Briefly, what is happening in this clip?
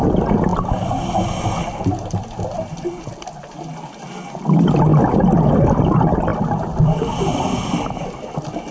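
Scuba diver breathing through an open-circuit regulator, heard underwater: a short hiss on each inhale.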